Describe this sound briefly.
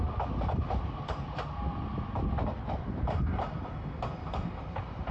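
EV-E801 series 'ACCUM' battery electric train running past, its wheels clicking rapidly over the rail joints, with a faint whine that slowly falls in pitch.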